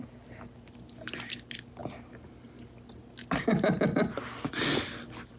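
Hard candy cane being chewed and crunched in the mouth, a run of faint scattered crunches. About three seconds in, a short loud voiced sound from a person, followed by a breathy exhale.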